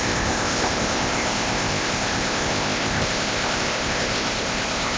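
Mountain stream cascading over boulders: a loud, steady rush of white water.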